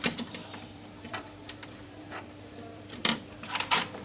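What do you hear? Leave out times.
Scattered light clicks and knocks as a TV backlight inverter board and its cable connectors are pressed into place on a metal chassis.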